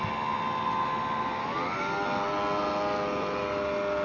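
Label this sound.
electric motor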